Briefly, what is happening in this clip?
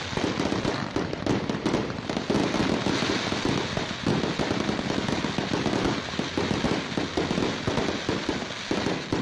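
Fireworks barrage going off at close range.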